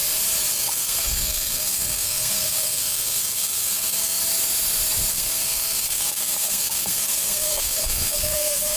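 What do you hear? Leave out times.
Angle grinder with a wire brush attachment running steadily, a slightly wavering motor whine under a dense hiss, as the wire brush scours old muck off a steel shock absorber part to get it ready for paint. A few low knocks of the part being handled come through.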